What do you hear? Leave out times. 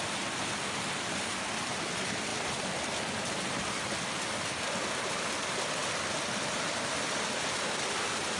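Small mountain stream cascading over rocks.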